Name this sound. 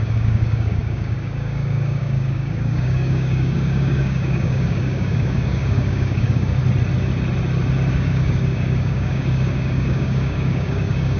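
ATV engine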